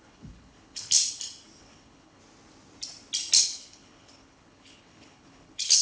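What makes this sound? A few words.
sticks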